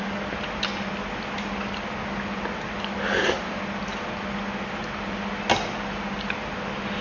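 Person eating instant noodles: one slurp of noodles a little over three seconds in, with chewing and small wet mouth clicks, and one sharp click near the end. A steady low hum runs underneath.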